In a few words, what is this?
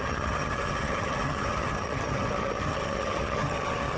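drone noise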